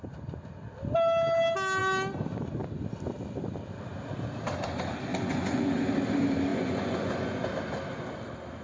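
PKP Cargo ST44 diesel locomotive sounding its two-tone horn about a second in, a short high note then a short lower one. It then passes close with its two-stroke V12 diesel engine running loud, loudest mid-way, and its wheels clattering over the rail joints.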